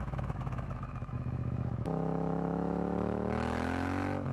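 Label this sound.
motorcycle exhaust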